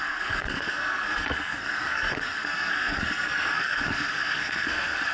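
Kick scooter rolling fast over a bumpy dirt trail: a steady rush of tyre and wind noise, broken by sharp knocks and rattles as the scooter hits bumps, the loudest about a second and a half and two seconds in.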